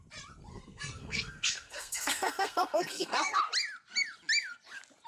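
Maltipoo puppy yipping and whining in a rapid string of short, high cries, starting about two seconds in and stopping shortly before the end.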